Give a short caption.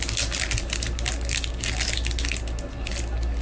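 Foil wrappers of Topps Series 1 trading-card packs being torn open and crinkled by hand, with cards handled in between: irregular crackling and rustling over a steady low hum.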